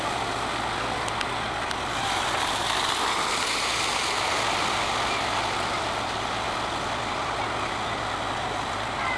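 Water rushing steadily down the chute of a water flume ride, a continuous even rush with a faint low hum underneath.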